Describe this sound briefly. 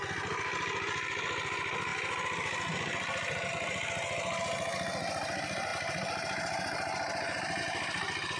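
Two-wheel power tiller's single-cylinder diesel engine running steadily under load as its rotary tiller churns dry rice stubble, with a rapid chugging beat.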